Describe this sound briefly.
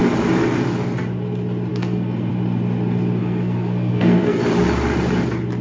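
Singer industrial overlock machine running, its motor humming steadily.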